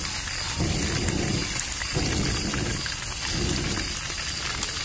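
A man blowing on a small wood cooking fire in four strong puffs, about one every second and a half, over a steady sizzle of fish frying in oil. A few faint crackles come from the fire.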